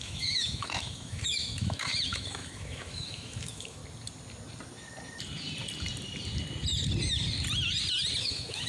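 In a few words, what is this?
birds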